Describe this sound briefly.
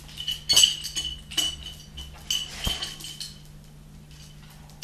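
Steel lift-hoist chain and hooks clinking and rattling in irregular bursts as they are handled and taken off the log, over a faint steady low hum.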